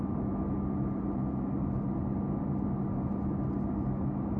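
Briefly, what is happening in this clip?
Steady cabin noise of a Boeing 737-8 MAX in flight: the even drone of its CFM LEAP-1B turbofan engines and rushing airflow, with a few steady hums running through it.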